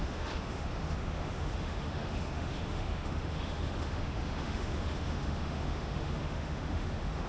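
Outdoor woodland ambience: a few faint, short bird chirps over a steady low rumble, with a few soft clicks.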